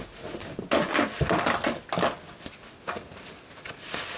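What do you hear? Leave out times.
Balisong (butterfly knife) handles clacking in a run of irregular, sharp metal clicks, with clothing and handling rustle close to the microphone.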